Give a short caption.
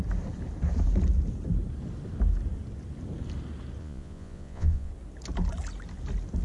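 Wind buffeting the microphone in low, uneven gusts, with water lapping against a kayak's hull on choppy sea.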